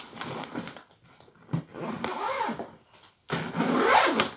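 A black hard-shell wheeled suitcase: its lid knocks shut at the start, then its zipper is drawn around the case in two long pulls, the pitch rising and falling with each pull.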